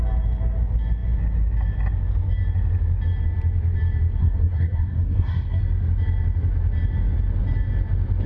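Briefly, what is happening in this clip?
EMD GP40-2 diesel locomotive approaching and passing with a freight train, its engine rumbling throughout.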